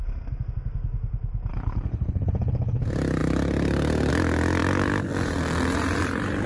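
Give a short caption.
Motocross dirt bike engines revving hard, the revs rising and falling as the riders open and close the throttle over jumps and round the track. The sound changes abruptly several times where short clips are joined.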